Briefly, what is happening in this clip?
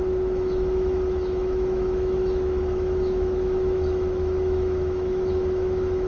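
A steady, single-pitched drone tone, like a sustained pure note, holding without change.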